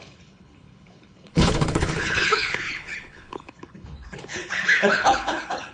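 People laughing: a loud burst of laughter breaks out about a second in, and a second bout follows a little later, over quiet room tone.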